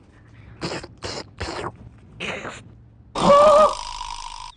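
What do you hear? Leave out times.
A string of short, separate crunching bites of mock ASMR eating.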